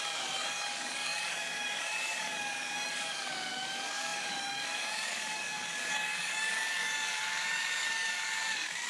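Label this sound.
rotary polisher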